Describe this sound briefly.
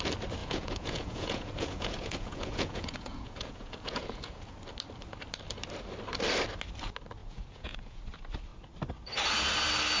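Curtain fabric rustling and scraping as it is worked into an aluminium curtain track, with small clicks and knocks of handling.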